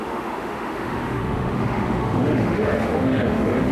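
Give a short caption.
Steady outdoor traffic noise with indistinct voices in the background.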